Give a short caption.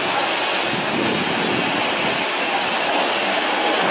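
Tender steam locomotive running slowly into a station platform with steam hissing steadily.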